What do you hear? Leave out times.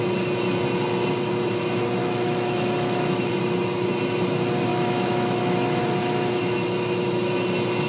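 Homemade KMG-style belt grinder with a small-wheel attachment running steadily while the inside of a hardened, tempered steel adze is pressed to the belt on the small wheel and ground clean.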